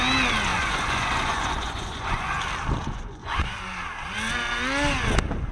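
Model airplane's motor revving up and down in several long surges, with a sharp click near the end before the motor is cut back.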